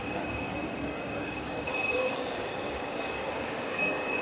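Jet aircraft turbine whine on the apron: a steady high-pitched whine made of several constant tones over a rushing noise, briefly louder about two seconds in.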